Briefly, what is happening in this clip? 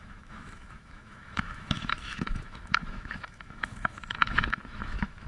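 Irregular clicks and taps from hands working fishing line, bait and fish on concrete, over a low wind rumble on the microphone.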